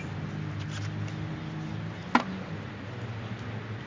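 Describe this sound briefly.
Garden background with a steady low hum, broken by a few short sharp clicks and clinks of painting tools.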